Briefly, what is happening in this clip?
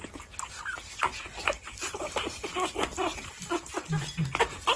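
Pug puppies lapping milk from a plate: many quiet, quick wet clicks.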